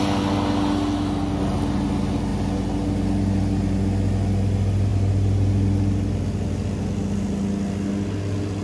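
Stand-on commercial lawn mower's engine running steadily while mowing, slowly fading as the mower moves away.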